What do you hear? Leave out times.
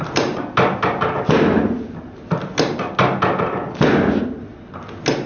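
Chiropractic drop table's sacral drop section snapping down under repeated quick thrusts on the sacrum.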